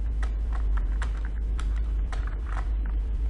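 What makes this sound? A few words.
computer keyboard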